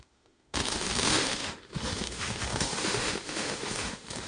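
Plastic bag and tissue-paper wrapping crinkling and rustling as a handbag is pulled out of its packaging. The crinkling starts after a brief silent gap just under a second in.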